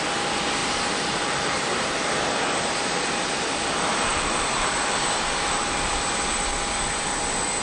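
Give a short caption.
Boeing 737-800's CFM56-7B turbofan engines running: a loud, steady jet roar with a constant high whine.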